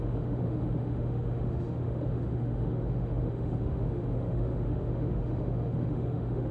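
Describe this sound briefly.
A 52-inch Hunter Original ceiling fan with an oil-bath PSC motor and four blades running steadily. A low motor hum sits under the even rush of air from the blades.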